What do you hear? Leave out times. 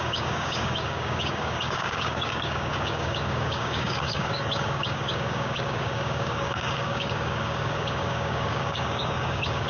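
Baby chicks peeping: a continual string of short, high-pitched, falling cheeps.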